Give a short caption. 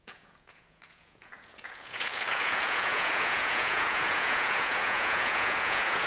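A concert band's final held chord fades away.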